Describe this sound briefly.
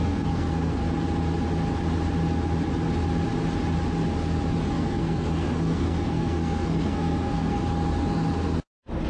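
Tour boat's engines running steadily under way, with a low hum, a steady whine and the rush of churning wake water.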